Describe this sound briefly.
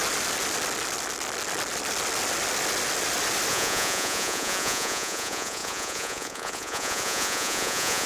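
Shark DuoClean Lift-Away upright vacuum running steadily with a high whine, picking up confetti off a laminate floor.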